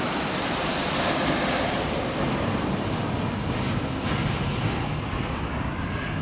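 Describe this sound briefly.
Military aircraft flying low overhead.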